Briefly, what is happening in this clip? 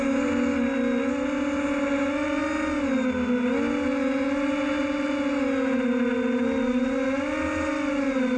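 Multirotor drone's electric motors and propellers buzzing steadily, the pitch sagging and recovering several times as the motors change speed to hold the aircraft in flight.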